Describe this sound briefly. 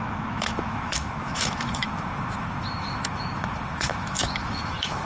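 Small axe splitting kindling blocks propped on a stick.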